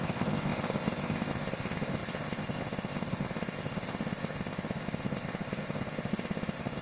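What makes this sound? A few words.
drill rig engine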